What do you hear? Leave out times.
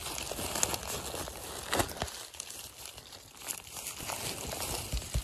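Footsteps crunching through dry leaf litter and twigs on a forest floor, with irregular rustling and crackling throughout.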